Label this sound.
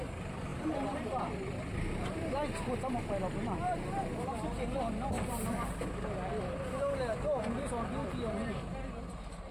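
truck engine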